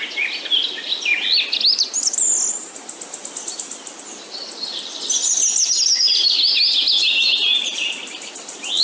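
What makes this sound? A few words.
birds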